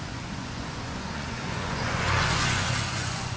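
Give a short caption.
Street traffic.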